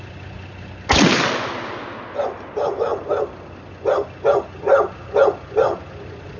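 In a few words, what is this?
rifle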